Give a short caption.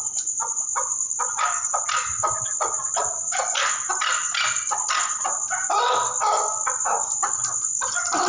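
Chukar partridge calling.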